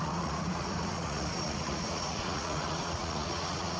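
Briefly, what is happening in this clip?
Airbus A321-211 with CFM56 turbofan engines taxiing and turning close by.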